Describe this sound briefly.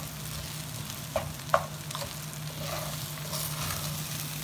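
Wooden spatula scraping and tapping against a nonstick pan in irregular strokes as rice with sweet corn is stirred and fried, over a soft sizzle. A steady low hum runs underneath.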